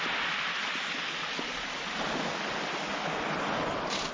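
Steady wash of waves breaking on the shore, swelling and easing a little, with a single sharp knock near the end.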